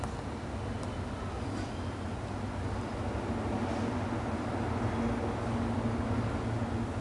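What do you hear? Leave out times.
Hard-tipped Surface Pen stylus tapping and stroking across a tablet's glass screen.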